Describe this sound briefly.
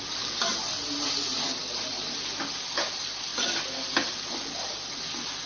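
Bitter gourd pieces sizzling in oil in an aluminium kadai while a metal spoon stirs them, with a steady frying hiss and a few sharp clinks of the spoon against the pan.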